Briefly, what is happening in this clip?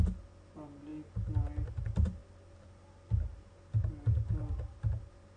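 Computer keyboard being typed on in quick bursts of keystrokes with short pauses between them, as code is entered.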